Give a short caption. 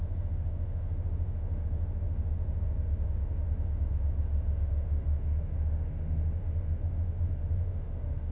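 Truck engine idling, a steady low rumble heard from inside the cab while the vehicle stands in traffic.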